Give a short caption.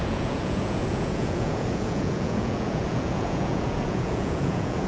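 Waterfall rushing close by: a steady, loud wash of falling water.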